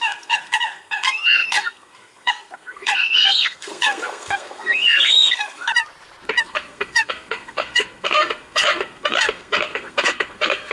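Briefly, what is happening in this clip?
Eurasian coots calling: a fast, dense string of short sharp clicking notes mixed with honking calls that bend up and down in pitch, several overlapping.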